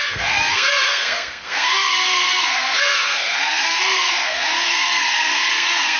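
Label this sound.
drone motors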